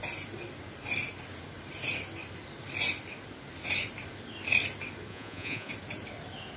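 Tailor's scissors snipping through folded blouse lining fabric along a chalked neckline: a run of about eight faint snips, roughly one a second.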